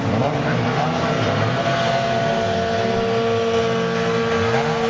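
Engines of several demolition derby cars running and revving at once, their pitch rising and falling as they accelerate and slow.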